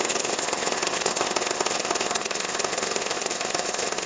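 Action Army AAP-01 gas blowback airsoft pistol firing on full auto in one unbroken burst, a very rapid, even rattle of shots with the slide cycling.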